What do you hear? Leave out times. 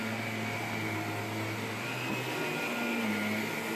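Upright vacuum cleaner running on carpet, a steady motor hum whose pitch rises and falls slightly throughout.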